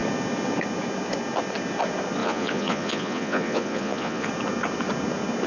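Close-miked chewing of a mouthful of homemade vegetable pizza: a run of small crisp crunches and wet mouth clicks, thickest two to three seconds in and thinning out after about five seconds.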